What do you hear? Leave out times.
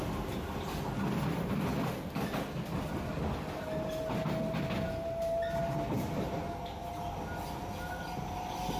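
SMRT C151A metro train heard from inside the car as it accelerates away from a station.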